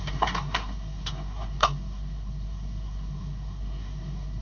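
A handful of light clicks and taps from small parts and tools being handled inside an opened cassette deck, bunched in the first two seconds, the sharpest near the end of that run, over a steady low hum.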